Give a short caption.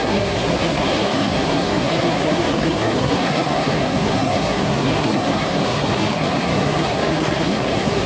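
Helicopter in flight heard from inside the cabin: a loud, steady roar of rotor, turbine and airflow with steady whining tones on top.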